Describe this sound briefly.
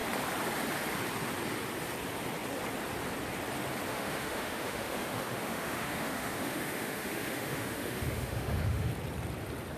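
Floodwater rushing fast through a flooded street, a steady heavy rushing and splashing after torrential rain.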